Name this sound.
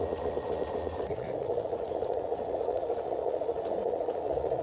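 RC truck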